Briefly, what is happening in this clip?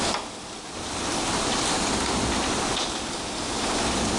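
Heavy storm rain and wind pouring down.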